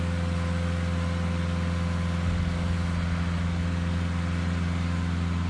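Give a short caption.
Engine running steadily to power the hydraulic crane arms of a Megalift side-loading trailer as they lower a shipping container.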